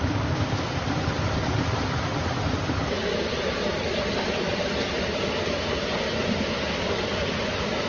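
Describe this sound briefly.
Small forest stream running over rocks, a steady rush of water.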